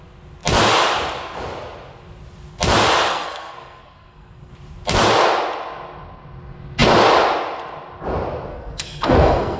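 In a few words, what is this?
revolver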